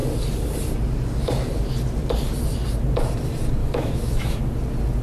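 Dry-erase marker writing on a whiteboard: rubbing strokes with about four sharp taps as the marker meets the board, over a steady low room hum.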